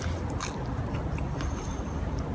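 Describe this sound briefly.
A person biting into and chewing a piece of bolani, a deep-fried Afghan potato pastry, close to the microphone.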